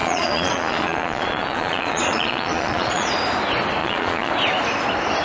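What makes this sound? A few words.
birds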